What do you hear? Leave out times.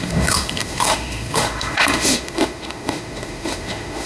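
Close-miked eating: chewing and biting a mouthful of noodles, with wet mouth clicks, smacks and crunches in irregular runs.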